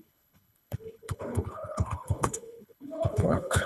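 Keys tapping on a computer keyboard as a short phrase is typed, in two quick runs of keystrokes with a short pause between them, starting about a second in.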